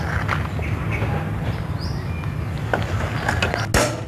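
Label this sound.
cleaver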